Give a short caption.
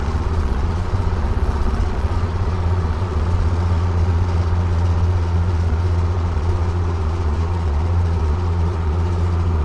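Detroit Diesel 6-71 two-stroke engine of a 1948 GMC Silversides bus, heard from inside the cab while driving.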